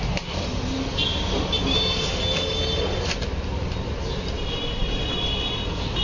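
Steady low rumble of road traffic, with high, thin warbling tones about one and a half seconds in and again from about four and a half seconds in.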